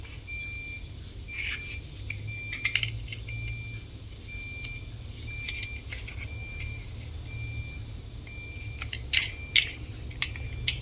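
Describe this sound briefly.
Plastic toy trucks clicking and knocking as they are handled and set down, over a steady low hum.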